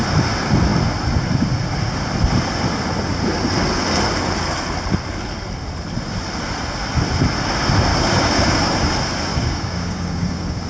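Small waves washing up and back on a sandy beach, a steady surf wash that swells and eases, with wind buffeting the microphone in low gusts.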